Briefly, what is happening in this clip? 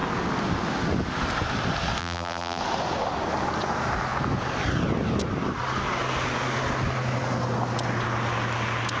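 Steady outdoor rumble of wind on the microphone mixed with passing traffic.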